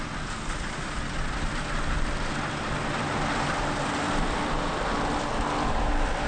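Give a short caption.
New Holland CR-series combine harvester running as it cuts rapeseed: a steady drone of engine and threshing machinery with the rush of the cutting header.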